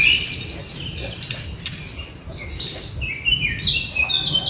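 Small songbirds singing: runs of short, high chirping notes that step downward in pitch, busiest in the second half. A few light metallic clicks of carabiners as a sling is handled on them.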